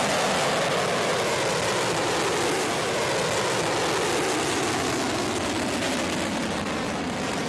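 Ballistic missile's rocket motor at liftoff: a loud, continuous rushing exhaust noise whose pitch slowly lowers as the missile climbs away, cutting off suddenly near the end.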